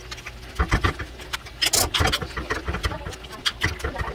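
Hand-held metal bean masher mashing cooked beans and chorizo in a stainless steel pot: irregular soft squelches and knocks, the loudest about two seconds in.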